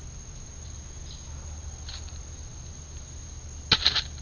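Cantaloupe halves set down in a shallow aluminium pan, giving a quick cluster of knocks and clatter near the end, over a steady high insect drone.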